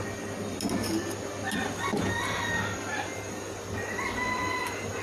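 A rooster crowing twice in the background, faint drawn-out calls, with a few sharp knocks from a ladle against the cooking pot in the first half.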